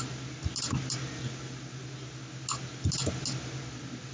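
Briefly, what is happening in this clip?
Computer mouse clicking at an irregular pace, short sharp clicks often in quick pairs.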